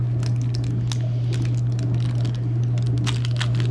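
Knife cutting and prying soft fudge bars in a foil-lined pan: irregular crinkling and scraping of the aluminium foil with soft squishing, over a steady low hum.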